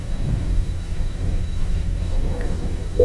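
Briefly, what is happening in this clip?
Underwater ambience picked up by a camera in a housing on a speargun. A steady low rumble swells a couple of times, under a faint constant hum and a few scattered faint clicks.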